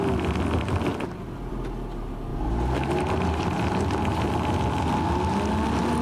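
2020 Land Rover Defender's engine revving in low range as the stuck SUV skids with all its wheels on rock. The revs rise and fall, easing off about a second in and picking up again a second later, with a rattling clatter early on. Pumping the gas does not free the vehicle.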